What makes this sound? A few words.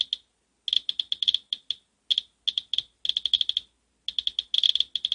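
Geiger counter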